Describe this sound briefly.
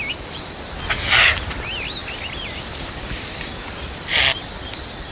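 African bush ambience: small birds chirping in repeated quick wavering calls over a faint steady high insect drone.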